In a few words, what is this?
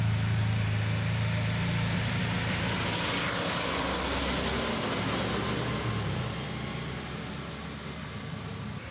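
truck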